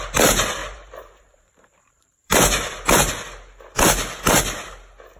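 Rifle fired in three quick pairs of shots: the two shots of each pair are about half a second apart, and the pairs are a second and a half to two seconds apart. Each shot trails off in a short echo.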